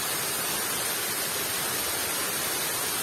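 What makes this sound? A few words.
water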